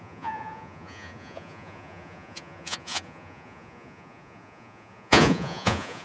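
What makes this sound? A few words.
impact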